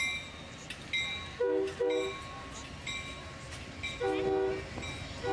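Amtrak passenger train rolling past with a steady rumble of wheels on the rails. A multi-note train horn chord sounds in several blasts: one at the start, two short ones about one and a half seconds in, a longer one about four seconds in and another starting near the end. A bell rings steadily about every half second.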